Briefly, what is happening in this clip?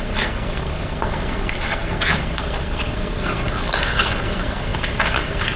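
Pembroke Welsh corgi eating apple slices and green beans from a stainless steel bowl: irregular crunchy chewing with crisp clicks.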